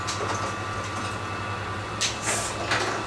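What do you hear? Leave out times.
Hot air rework station blowing a steady stream of hot air over a smartphone motherboard's CPU to soften its glue for removal. A few short clicks sound over it.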